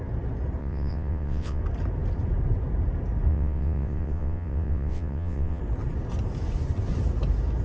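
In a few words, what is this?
car interior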